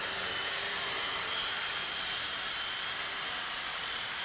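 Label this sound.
electric saw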